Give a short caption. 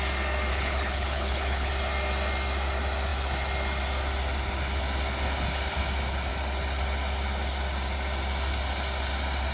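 Engine of a utility tree-trimming machine running steadily, a low, even drone.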